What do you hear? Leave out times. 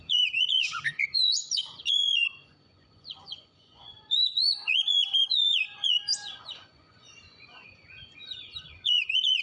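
Oriental magpie-robin (kacer) singing.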